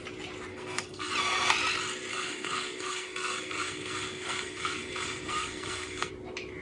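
Babyliss Lasting Waves hair styler running, its motor drawing a section of hair into the chamber with a faint, even ticking about three times a second. It stops about five and a half seconds in, followed by a few light clicks.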